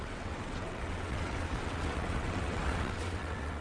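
Steady low rumble with a hiss over it, swelling slightly through the middle and dropping away near the end.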